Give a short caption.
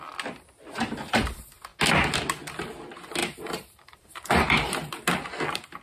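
Power cord being wound by hand around the plastic body of a Hamilton Beach hand mixer: scattered rustling and clicking of the cord against the housing.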